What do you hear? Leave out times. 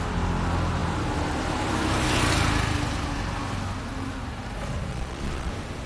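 A road vehicle passing close by.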